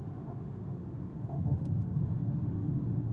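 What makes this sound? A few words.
car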